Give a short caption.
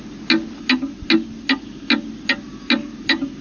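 Domestic mantel clock ticking: a fast, even run of sharp mechanical ticks that never breaks or changes pace.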